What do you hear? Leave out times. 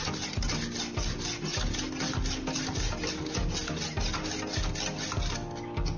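Grey sharpening stone rubbed quickly back and forth along the edge of a steel knife blade.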